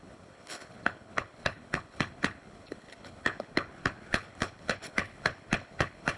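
Wooden baton knocking on the spine of a Helle knife, driving the blade down into a spruce spoon blank to split pieces off along the handle. Sharp knocks at about three to four a second, in two runs with short pauses about half a second in and again about two and a half seconds in.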